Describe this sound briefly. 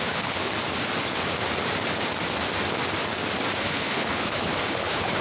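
Steady rain falling, an even hiss of drops with no letup.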